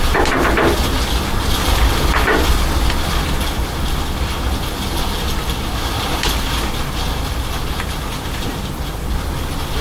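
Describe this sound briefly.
Rain falling and dripping off a roof edge.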